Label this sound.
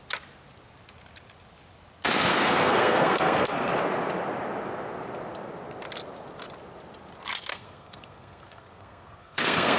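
rifle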